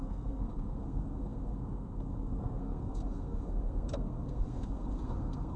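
Steady low road and engine rumble inside a car driving at highway speed, with a light click about three and a half seconds in.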